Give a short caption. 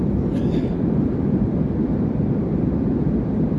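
Jet airliner cabin noise in flight: the steady roar of the engines and rushing air heard from a window seat, deep and even.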